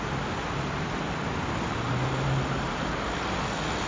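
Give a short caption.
Cars and police vans of a motorcade driving along a city street: engine and tyre noise over steady traffic.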